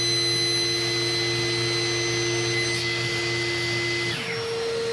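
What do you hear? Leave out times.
Table saw running with a steady whine.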